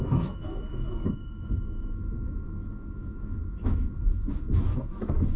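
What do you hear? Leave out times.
RandstadRail tram standing at a stop: a low rumble and a steady electrical hum, with irregular knocks and clunks.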